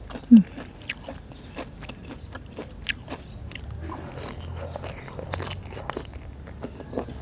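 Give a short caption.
Close-miked chewing and crunching of fresh raw herbs and spicy seafood salad: irregular crisp bites and wet mouth sounds.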